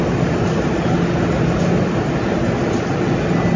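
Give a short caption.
R211S subway car running between stations, heard from inside: a steady rumble of wheels on rail with a low hum that comes and goes.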